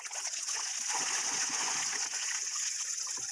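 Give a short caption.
A rooster crowing a few times in the background.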